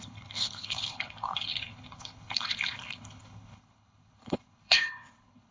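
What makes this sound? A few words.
pouring water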